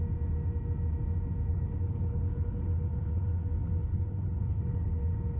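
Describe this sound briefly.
Jet airliner cabin noise during a low approach, heard from a seat by the wing: a steady rumble of engines and airflow with a few steady engine whines held on top.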